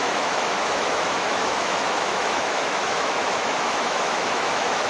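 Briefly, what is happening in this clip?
Heavy monsoon downpour: a steady, unbroken hiss of rain.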